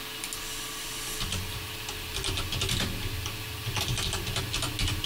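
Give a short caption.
Typing on a computer keyboard: runs of quick key clicks.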